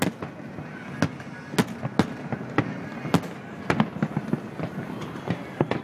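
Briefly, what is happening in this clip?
Aerial display fireworks shells bursting.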